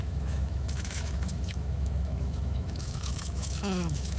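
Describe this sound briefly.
Instant ramen noodles slurped from a cup with chopsticks, in several short hissing slurps with chewing between them. Brief vocal murmurs come from the eater at times.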